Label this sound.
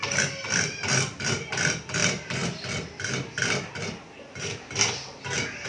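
racket string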